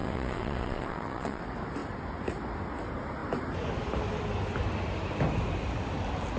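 Steady city road traffic noise, with a few faint knocks.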